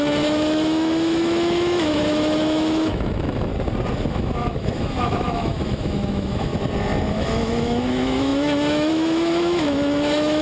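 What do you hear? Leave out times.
Reynard Inverter sports racing car's engine heard onboard at full throttle, its pitch climbing and dropping in quick steps as it upshifts through the gears.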